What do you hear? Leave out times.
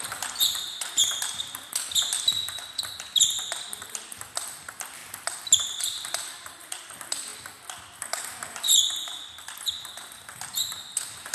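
Table-tennis rally.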